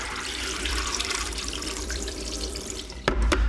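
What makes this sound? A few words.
running water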